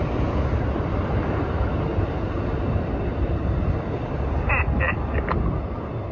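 Amtrak passenger train's last cars rolling away along the track, a steady rumble of wheels on rail slowly fading. A few short, high squeaks come about four and a half seconds in.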